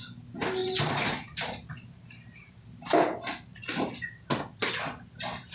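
Scattered light clicks, knocks and rustles of kitchen items being handled, the loudest a sharp knock about two and a half seconds in.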